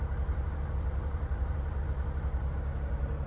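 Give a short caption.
Semi-truck's diesel engine running with a steady low rumble, heard from inside the cab.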